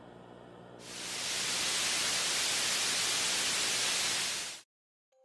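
Loud static hiss, like a detuned TV, swelling in over about half a second, held steady for about four seconds, then cutting off abruptly into silence.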